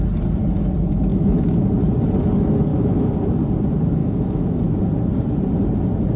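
Boeing 737-200's Pratt & Whitney JT8D turbofans running loud and steady in reverse thrust during the landing rollout, heard through the cabin window.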